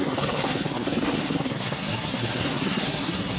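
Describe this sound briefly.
Sikorsky S-64E Skycrane heavy-lift helicopter in a low hover: steady rotor noise under the high whine of its twin turboshaft engines.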